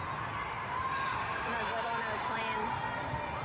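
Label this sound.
whistle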